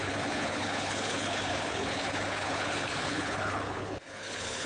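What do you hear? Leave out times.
Metal lathe running and cutting metal: a noisy cutting sound over the steady hum of its motor.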